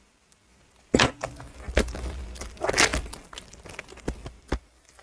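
Clear plastic wrapping on a taped-up book crinkling and tearing as it is pulled open, loudest about a second in and again about three seconds in, then a few light clicks.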